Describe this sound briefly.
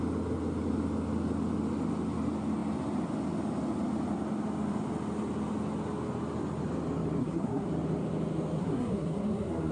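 Heavy diesel trucks labouring under crane loads as they pass close by, the engines running with a steady low note.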